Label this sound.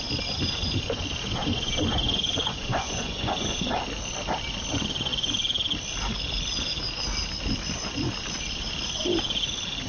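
insects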